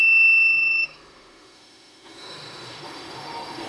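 3D printer's buzzer sounding one continuous high-pitched beep that cuts off about a second in: the filament run-out alarm. After a moment of near silence a faint low hum comes in.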